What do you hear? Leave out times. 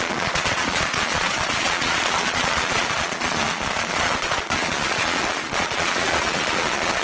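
A 5000-wala firecracker string (a long chain of small firecrackers) going off in rapid succession, a dense continuous rattle of bangs.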